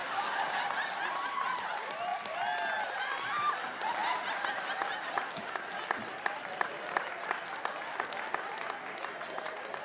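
Live audience laughing, then breaking into scattered applause about three and a half seconds in, with laughter carrying on under the claps.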